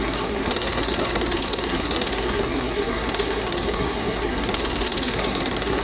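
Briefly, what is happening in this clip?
Super 8 film projector running: a steady mechanical whir and hum.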